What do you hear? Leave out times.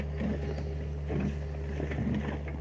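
John Deere compact excavator's diesel engine running steadily, with a higher hum that comes and goes.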